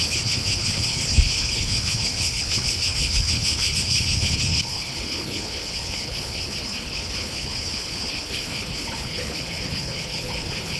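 A steady chorus of chirping insects, a fast, even pulsing, that drops to a quieter level about four and a half seconds in.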